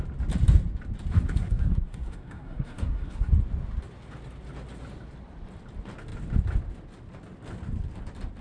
Sandown, Isle of Wight, UK - bus shelter in high wind
Number 8 bus shelter, sound of perspex windows rattling against metal frames in high winds. Crashing of the tide audible as well as the wind. Zoom H2n, handheld, recorded whilst standing inside the shelter